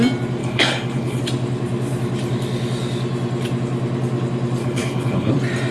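A steady low mechanical hum from a motor or appliance, with a sharp click about half a second in and a few fainter clicks of hands working seafood shells.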